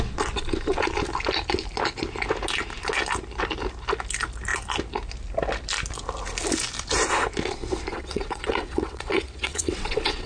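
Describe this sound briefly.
A person biting and chewing food close to the microphone, with crisp crunching and wet chewing clicks throughout.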